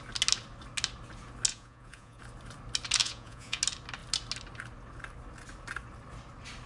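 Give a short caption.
A spoon scraping seeds and stringy pulp out of a halved raw butternut squash: a run of short, irregular scrapes and crackles.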